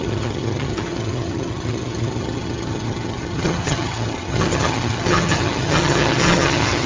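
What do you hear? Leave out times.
The 1962 Alfa Romeo Giulietta Spider Veloce's 1.3-litre twin-cam four-cylinder is idling just after a cold start.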